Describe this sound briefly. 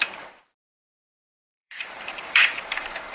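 Computer keyboard typing.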